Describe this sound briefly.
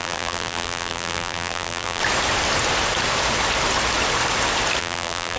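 Recorded rain soundscape: a steady hiss of falling rain with scattered single drops ticking.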